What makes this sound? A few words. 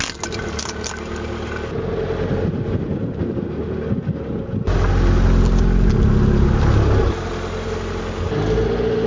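car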